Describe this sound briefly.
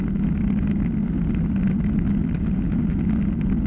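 Steady low rumble of wind and tyre road noise from a time-trial bicycle rolling at speed on asphalt, picked up by a GoPro Hero3 mounted on the bike.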